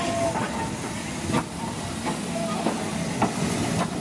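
Steam locomotive NER 1310, a small 0-4-0 tank engine, hissing steam as it runs slowly past, with a few sharp clicks from the engine and track.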